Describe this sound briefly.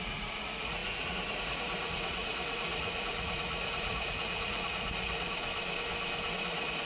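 Kobalt cordless drill running steadily, drilling into a PVC splash rail on a boat hull.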